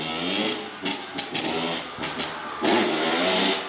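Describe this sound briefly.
Honda 80 cc two-stroke dirt bike engine revving hard again and again, its pitch sweeping up and down as it is ridden around.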